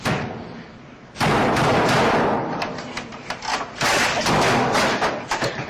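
Loud, repeated bangs and crashes of office computer equipment being smashed, in two heavier flurries, the second starting about three and a half seconds in.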